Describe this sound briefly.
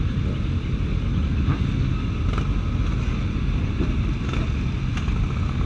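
Several sport motorcycle engines rumbling in a slow-moving pack.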